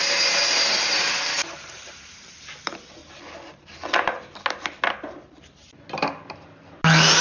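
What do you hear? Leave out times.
A table saw runs through a cut on a crosscut sled.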